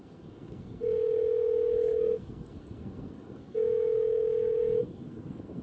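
Telephone ringback tone, the caller's-end signal that the called phone is ringing: two long steady rings, each about a second and a quarter, about a second and a half apart, over a low rumble of wind noise.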